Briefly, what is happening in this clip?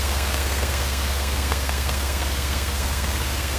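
Steady hiss of a light aircraft's headset intercom audio in flight, with a low steady drone underneath.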